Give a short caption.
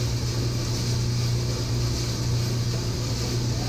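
Probat L5 drum coffee roaster running steadily, a constant low hum of the drum motor and fan with an even hiss over it, as pale green beans tumble in the drum early in the roast.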